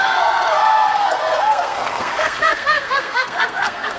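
A person's high-pitched giggling: a drawn-out, wavering squeal for about two seconds, then a quick run of short laughs at about three a second.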